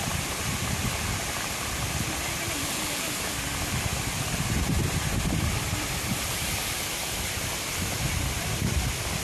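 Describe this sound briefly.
Waterfall pouring onto rocks.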